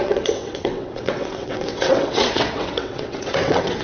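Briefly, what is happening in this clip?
The screw lid of a plastic protein-powder tub being opened and its inner seal torn and peeled off: an irregular crinkling and crackling with scattered clicks.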